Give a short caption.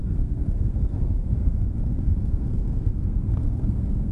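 Harley-Davidson Street Glide Special's V-twin engine running at highway speed, a steady low drone buried in heavy wind rush on the microphone.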